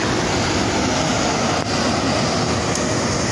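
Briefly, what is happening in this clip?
Police water cannon truck running while it sprays disinfectant: a steady, loud engine noise under the hiss of the spray jet.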